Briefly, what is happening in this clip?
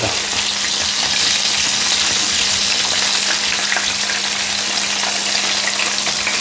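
Flour-battered chicken pieces deep-frying in a pot of hot oil: a steady sizzle and crackle of bubbling oil, with small clicks scattered through it.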